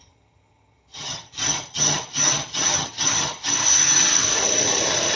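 Cordless drill boring a hole for a riv nut through the Range Rover Classic's windscreen pillar. About a second in it gives six short pulses, then runs steadily for nearly two seconds before stopping.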